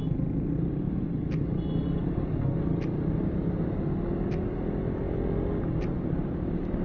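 Motorcycle engine and road rumble as the bike pulls away from a stop into traffic. The engine note climbs through the middle, then eases near the end, with a faint click about every second and a half.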